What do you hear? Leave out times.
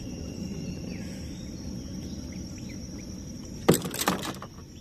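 Steady high-pitched chirring of insects from the riverside forest, with a few faint bird chirps.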